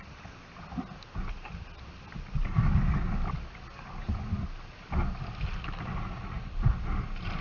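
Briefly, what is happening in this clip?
Whitewater rapids rushing and splashing around a kayak, with wind buffeting the microphone.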